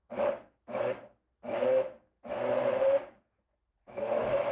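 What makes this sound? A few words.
blender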